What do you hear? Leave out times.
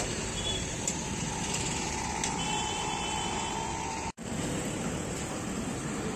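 Street traffic noise: the steady running of passing motorbikes, scooters and other road vehicles.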